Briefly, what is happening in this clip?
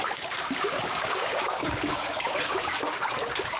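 Shallow water splashing and churning as a crowd of catfish thrash in a nearly drained tank while hands and a plastic basket scoop through them, with stronger surges of splashing now and then.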